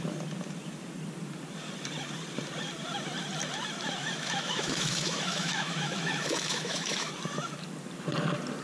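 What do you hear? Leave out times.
Spinning reel cranked on a steady retrieve over lapping water.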